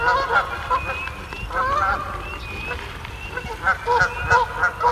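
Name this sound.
goose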